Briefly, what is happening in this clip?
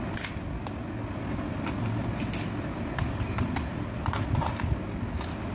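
Scattered sharp plastic clicks and taps from a toy helicopter's plastic remote control being worked on with a small screwdriver and handled, over a steady low background rumble.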